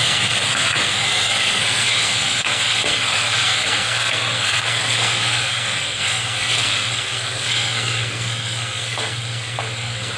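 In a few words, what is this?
frying food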